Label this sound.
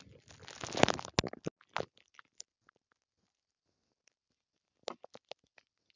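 canoe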